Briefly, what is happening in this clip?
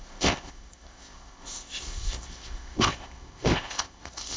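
Footsteps through dry, matted grass, with a digging shovel knocking against the ground now and then. About five sharp knocks come at irregular spacing over a light rustle.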